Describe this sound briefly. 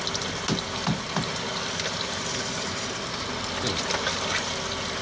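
Water sloshing against the hull of a small fishing boat, under a faint steady hum.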